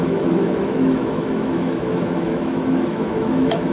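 Steady quiet room hum with faint sustained tones, and a single short click near the end.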